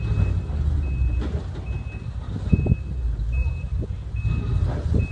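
Backup alarm of a forestry bucket truck beeping steadily, a short high beep a little faster than once a second, over the low rumble of the truck's engine as it reverses.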